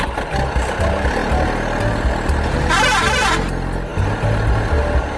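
Heavy truck engine running steadily, with a brief sharp high burst about three seconds in.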